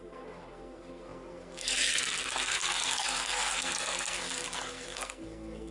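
Water poured from a metal container onto dry soybeans in a glass bowl, splashing steadily for about three and a half seconds from about one and a half seconds in and tapering off as the pour ends.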